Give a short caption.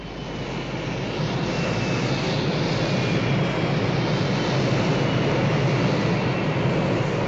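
Eagle transporter's thrusters as it descends to land.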